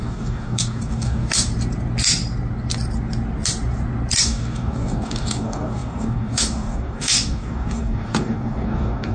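Kizer Sparrow folding knife being flicked open and shut: sharp metallic clicks as the blade snaps out into its lock and back closed. The loudest come in three pairs about two-thirds of a second apart, with a few lighter clicks between.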